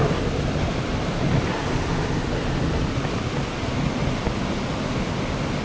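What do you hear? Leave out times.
Steady rushing noise of riding aboard a moving narrow-gauge steam train: the rumble of the cars on the rails mixed with wind.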